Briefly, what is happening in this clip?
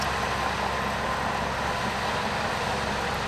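Shantui crawler bulldozer's diesel engine running steadily under load as the dozer pushes a blade full of soil.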